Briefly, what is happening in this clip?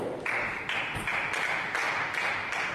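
Table tennis balls clicking, many sharp ticks at an uneven pace.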